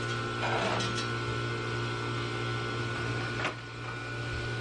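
Steady electric hum of back-room refrigeration machinery, with a brief rustle about a second in and a single sharp click, like a latch, about three and a half seconds in.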